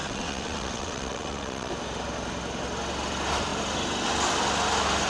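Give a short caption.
Road traffic heard from inside a moving vehicle.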